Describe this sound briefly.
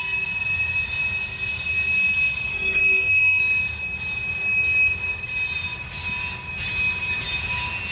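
Freight train cars rolling past on steel rails, the wheels squealing in steady high tones over the rumble of the wheels.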